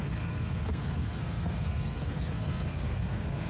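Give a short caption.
Evening outdoor ambience: insects chirping in fast, pulsing trills high in pitch, over a steady low rumble, with a few faint bird calls.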